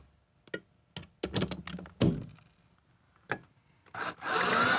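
A few light clicks and knocks of the screw and bracket being handled, the loudest about two seconds in; then, about four seconds in, a power drill starts driving the screw through the shelf bracket into the hollow wall anchor, its motor running with a steady whine.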